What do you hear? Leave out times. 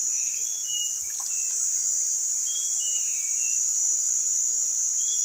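Steady high-pitched drone of insects.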